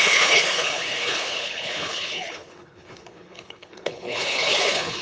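Corded electric drill boring a 13/64-inch hole through the plastic air dam under a truck's front bumper, in two runs: the first stops about two seconds in, and the second starts about three and a half seconds in and lasts a second and a half.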